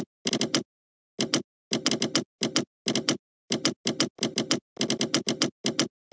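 Typing on a computer keyboard: quick runs of three to six keystrokes with short pauses between them, and dead silence in the gaps.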